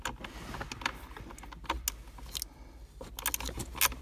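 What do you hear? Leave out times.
Scattered light metallic clicks and clinks of hand tools and metal fittings being handled at a car battery's hold-down, with some rustling.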